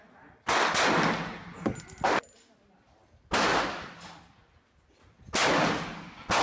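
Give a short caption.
Rifle shots fired on a covered shooting range, about fifteen at irregular spacing with some in quick pairs. Each shot trails off in a long echo.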